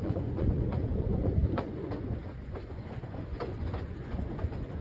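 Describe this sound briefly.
Passenger train under way, its carriage wheels running and clattering over the rails, heard from an open window of a moving carriage.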